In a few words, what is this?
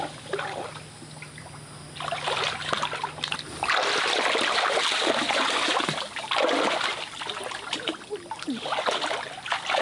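water splashing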